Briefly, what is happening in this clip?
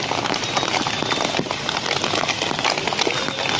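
Rain falling on forest leaves: a steady hiss with many irregular, sharp drop hits.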